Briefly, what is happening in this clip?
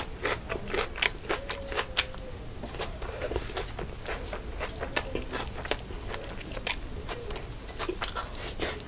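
A person chewing and biting while eating rice and chicken curry by hand: a dense run of short wet clicks from the mouth.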